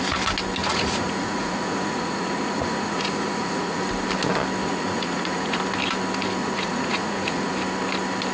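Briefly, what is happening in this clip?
Scattered small clicks and taps of a screwdriver and fingers on the plastic case of a Sony Walkman as its case screws are fitted.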